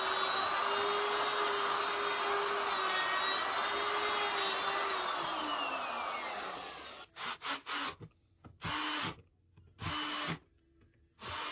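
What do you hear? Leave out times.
A cordless drill drilling into plywood in short stop-start bursts.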